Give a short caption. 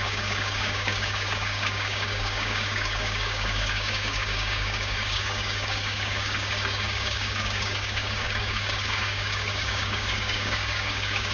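Steady trickling, running water of a koi pond, with a steady low hum underneath.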